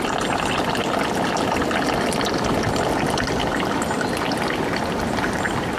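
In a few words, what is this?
pouring coffee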